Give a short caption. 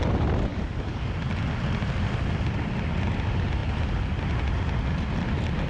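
Wind rushing over the microphone of a camera on a racing bicycle at about 30 mph, a loud, steady rumble.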